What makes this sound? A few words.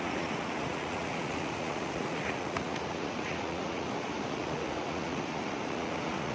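rushing water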